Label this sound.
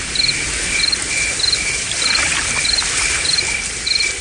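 insects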